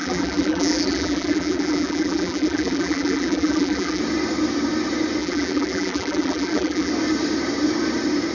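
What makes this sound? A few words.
steam locomotive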